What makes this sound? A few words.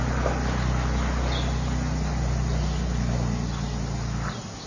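truck engine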